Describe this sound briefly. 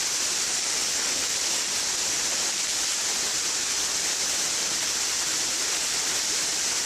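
Water sheeting off the rim of a large stone fountain basin and splashing into the pool below: a loud, steady rush that does not change.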